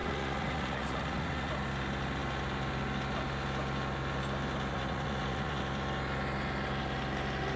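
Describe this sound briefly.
Kioti CK2510 compact tractor's three-cylinder diesel engine running steadily at a constant speed.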